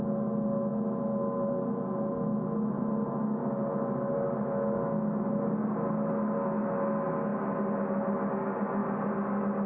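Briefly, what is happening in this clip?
Large gong on a stand kept sounding as a gong bath: a steady, dense wash of many overlapping tones with no sharp strikes.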